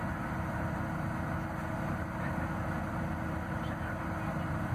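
Scania DC09 five-cylinder Euro 6 diesel engine of a city bus running steadily at idle while the bus stands still, heard from inside the passenger cabin.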